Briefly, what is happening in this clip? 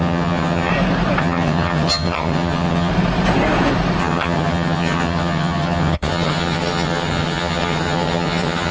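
A tow truck's engine runs steadily at idle, with people talking in the background.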